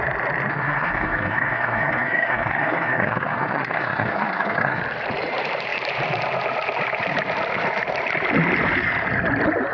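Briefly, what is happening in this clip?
Underwater water noise: a steady, muffled rushing and gurgling of water with snorkelers kicking and splashing at the surface above.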